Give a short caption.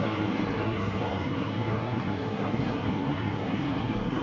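London Underground tube train running steadily, an even rumble of wheels and running gear on the track.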